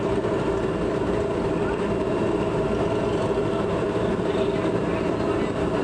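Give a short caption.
MRT Line 3 train running along the track, heard from inside the carriage: a steady running noise with a few constant tones held throughout.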